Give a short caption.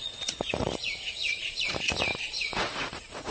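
Bare feet squelching and rustling through mud and water hyacinth in shallow water.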